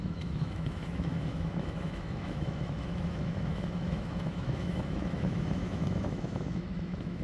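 Steady rush of wind over the microphone and road rumble from an e-bike being ridden along.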